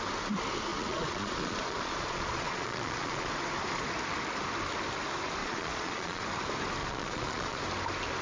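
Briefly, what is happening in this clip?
Steady rush of running water.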